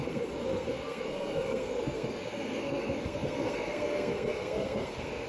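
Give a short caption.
Metre-gauge Rhaetian Railway Bernina line passenger carriages rolling past close by, their wheels giving a steady rumble and clatter on the rails.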